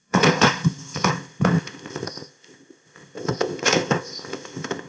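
Hard plastic knocks and rattling as the jar and lid parts of a mixer grinder are handled: a run of sharp knocks just after the start, then a second run of knocks and clatter about three seconds later.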